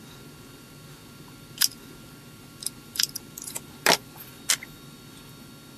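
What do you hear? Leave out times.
Small plastic action-figure parts and a hot glue gun being handled on a wooden workbench.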